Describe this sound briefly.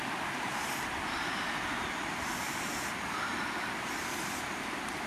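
Steady rushing background noise, with four short bursts of high hiss.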